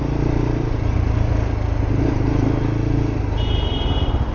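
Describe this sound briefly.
Lexmoto LXR 125 motorcycle's single-cylinder 125 cc engine running on the move.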